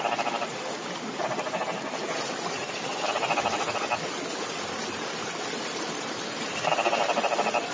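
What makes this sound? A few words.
frog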